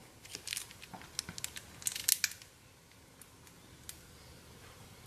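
Plastic squeeze bottle of dulce de leche being squeezed over a cheesecake: a run of sharp crackles and clicks that dies out about halfway through.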